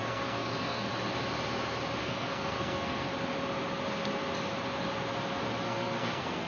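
Steady hum and fan-like rush of running machinery, with a faint steady tone that stops about six seconds in.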